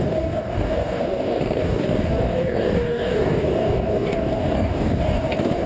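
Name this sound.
go-kart engine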